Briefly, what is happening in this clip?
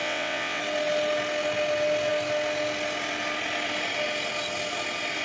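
CNC router spindle running with a steady whine while its bit carves a relief design into a wooden door panel, over a hiss of cutting.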